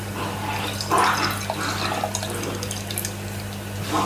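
Beer being poured from an aluminium can into a stemmed glass, the liquid splashing as the glass fills and loudest about a second in. A steady low hum runs underneath.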